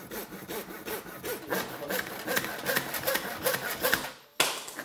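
Hand saw cutting through a luxury vinyl tile (LVT) plank in quick back-and-forth strokes. The sawing stops about four seconds in, followed by two sharp knocks.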